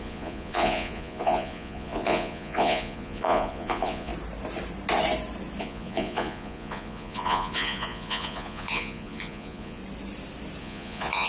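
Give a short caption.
Wooden spatula stirring potato cubes in a metal kadai, knocking and scraping against the pan again and again.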